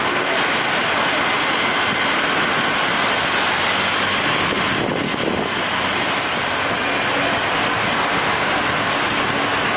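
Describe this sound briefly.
Street traffic noise on a busy city street: a steady mix of vehicle engines and tyres, with passers-by's voices in the background.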